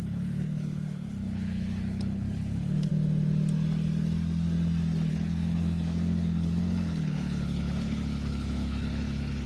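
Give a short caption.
Jeep Wrangler JK's engine working as the 4x4 crawls up a rock step, revs rising and falling.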